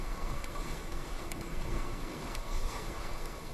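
Fast river water rushing and splashing around an inflatable kayak running a rapid, with a steady low rumble and a handful of sharp clicks scattered through it.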